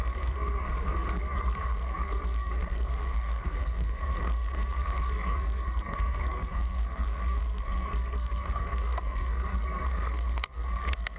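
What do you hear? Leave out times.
Wind rushing over the microphone of a GoPro on a moving road bicycle.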